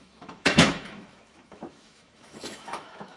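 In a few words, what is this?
knocks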